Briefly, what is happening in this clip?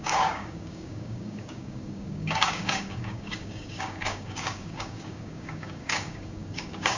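Plastic clicks, taps and rattles from handling a DJI Mini 3 Pro drone and fitting its propeller holder strap, coming irregularly, some in quick clusters, over a faint steady low hum.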